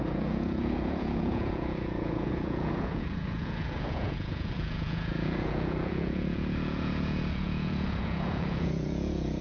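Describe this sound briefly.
Dirt bike engine running under changing throttle, its pitch rising and falling.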